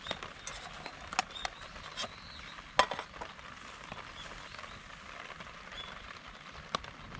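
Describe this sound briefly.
Wood campfire crackling, with irregular sharp pops.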